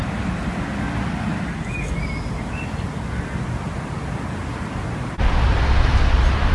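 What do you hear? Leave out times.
Steady low background noise with a few faint chirps that sound like birds.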